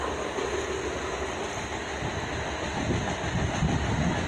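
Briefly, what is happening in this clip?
Freight train of covered hopper cars rolling past, wheels clattering along the rails over a steady rumble.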